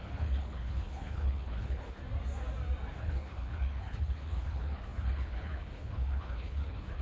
vancouver, granville street, friday night party zone
friday night in downtowns favourite party zone. police cars block the street. big crowd of people all over the street and in rows in front of different clubs.
soundmap international
social ambiences/ listen to the people - in & outdoor nearfield recordings